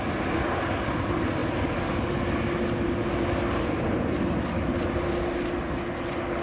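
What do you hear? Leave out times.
Airbus A340's four CFM56 turbofans at takeoff thrust during the takeoff roll and rotation.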